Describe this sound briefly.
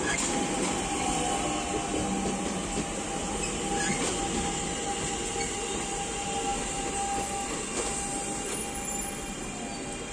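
SuperVia series 3000 electric multiple-unit train pulling into the station and braking to a stop.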